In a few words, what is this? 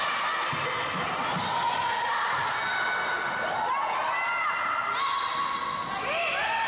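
volleyball game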